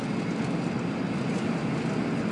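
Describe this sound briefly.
Steady running noise of an E7 series Shinkansen at speed, heard from inside the passenger cabin, with a few faint clicks.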